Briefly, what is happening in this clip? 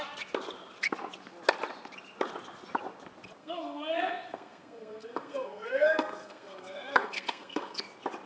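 Tennis practice on a court: repeated sharp knocks of rackets striking balls and balls bouncing at an irregular pace.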